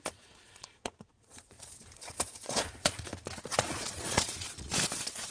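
Plastic shrink wrap being picked at, torn and peeled off a cardboard trading-card box, crinkling in irregular crackles that grow denser and louder in the second half.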